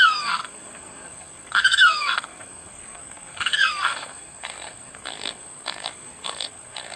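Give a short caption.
A limpkin calling over and over.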